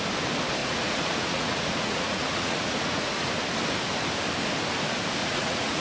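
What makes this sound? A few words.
waterfall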